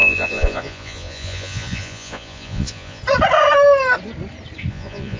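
A rooster crows once, about three seconds in, a single call lasting about a second.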